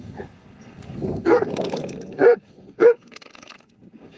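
A dog barking three times in quick succession, each bark short and loud.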